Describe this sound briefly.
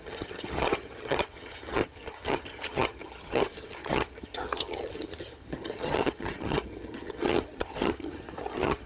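Frozen shaved ice being bitten and chewed, heard close up on a clip-on microphone: a dense run of sharp, irregular crunches and crackles.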